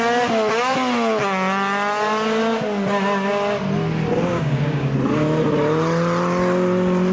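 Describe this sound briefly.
Rally car engines revving hard and dropping back again and again through gear changes and lifts as several historic rally cars pass one after another, among them a SEAT Ibiza GTi 16v and a Renault 5 Turbo.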